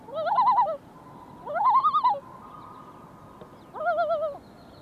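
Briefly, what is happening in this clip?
Common loons calling.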